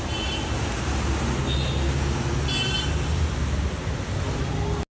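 Street traffic: a steady low rumble of vehicle engines and road noise as a car pulls away, with a few brief high-pitched chirps over it. The sound cuts off abruptly about five seconds in.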